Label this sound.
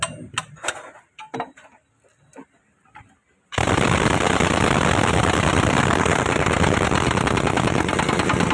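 impact wrench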